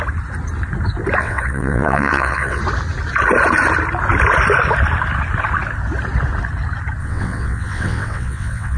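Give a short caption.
Hooked redfish thrashing and splashing at the surface of shallow water in several short bursts.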